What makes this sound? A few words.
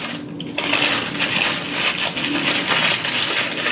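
paper wrapper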